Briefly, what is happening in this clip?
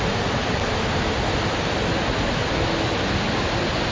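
Large waterfall: a steady, unbroken rush of heavy falling water.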